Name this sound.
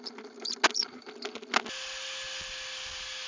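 thread tap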